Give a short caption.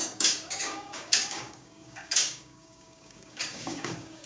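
Sharp, irregular metal clicks and knocks from a sewing machine head as its parts are fitted and adjusted by hand.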